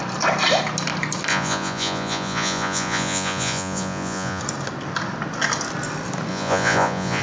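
Plastic toy-truck wheels rolling through soft slime, making sticky crackles, clicks and squelches, with a short squeak at the very start. A faint steady low hum runs underneath.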